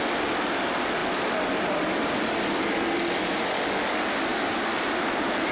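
A pack of racing motorcycles running laps on an indoor dirt-style oval, their engines blending into a loud, steady din.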